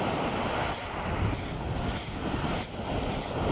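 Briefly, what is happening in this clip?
Wind buffeting the microphone in steady gusts over lake waves breaking and washing on a pebble shore.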